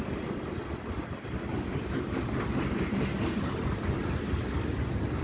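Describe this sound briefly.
Freight train of tank cars rolling past: a steady rumble of steel wheels on the rails.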